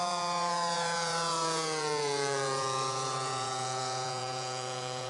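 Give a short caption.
Engine and propeller of a Great Planes Giant Stik radio-controlled model airplane in a fly-by: it grows louder.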